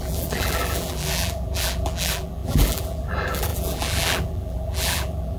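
Soft, short puffs of breath, several through the stretch, like gentle blowing through a straw onto wet paint, with one brief low thump about two and a half seconds in.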